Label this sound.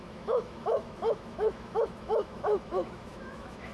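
child voice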